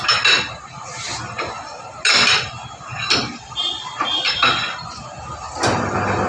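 Sharp metal clinks and clanks from the screw-down handle and rollers of a three-roll pipe bending machine being tightened onto a stainless steel pipe. About six seconds in, the machine's electric motor is switched on and runs with a steady hum as the rollers start turning.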